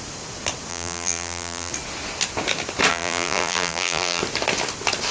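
Fizzy-candy wrappers being handled and crinkled: a few separate crackles, then from about halfway a close run of crinkling and rustling.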